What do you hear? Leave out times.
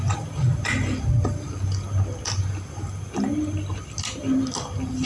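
Close-miked eating by hand.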